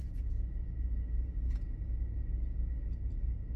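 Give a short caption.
Scattered light metallic clicks and clinks of small seatpost bolts, clamp pieces and an Allen key being handled.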